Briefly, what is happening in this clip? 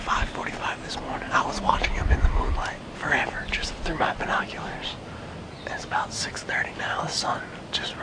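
A man whispering in short phrases.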